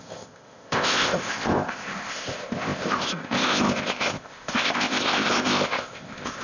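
Brown kraft packing paper rustling and crinkling as it is pulled out of a cardboard box from around a ceramic pot. It starts about half a second in, with a short pause just past the middle.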